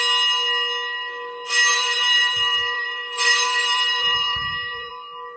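A bell rung at the elevation of the chalice after the consecration at Mass: three clear strokes about two seconds apart, each ringing on and slowly fading.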